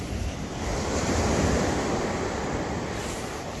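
Sea surf breaking and washing up the beach, a steady rush that swells about a second in and eases toward the end, with wind buffeting the microphone.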